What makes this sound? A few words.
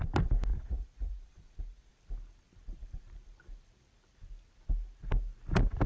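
kayak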